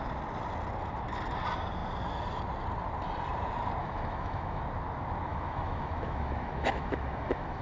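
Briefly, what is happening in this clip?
Electric 2wd Slash RC car, with a Blur ESC and an Alphastar motor, running on asphalt.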